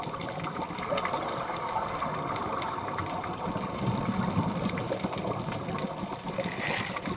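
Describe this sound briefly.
Muffled underwater sound through a camera's waterproof housing: a steady crackling hiss with slow swells of bubbling from scuba divers' exhaled breath.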